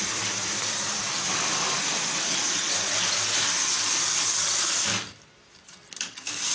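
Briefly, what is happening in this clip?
H0-scale model train running along the layout track: a steady whirr of the locomotive's motor and the wheels on the rails.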